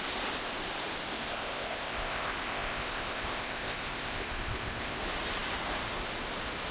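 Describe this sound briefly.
Steady rush of breaking surf and churning whitewater.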